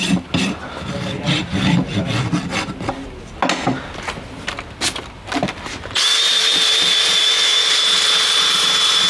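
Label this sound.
hoof rasp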